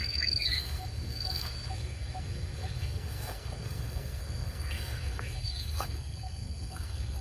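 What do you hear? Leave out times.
Steady high-pitched drone of insects, with a low rumble of wind on the microphone underneath.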